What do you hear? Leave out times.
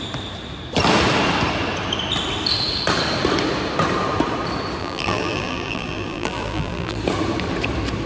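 Badminton rally.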